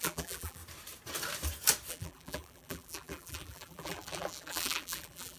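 Cardboard box flaps and paper being handled by hand: irregular rustling, scraping and light knocks as a shipping box is opened and its contents lifted out.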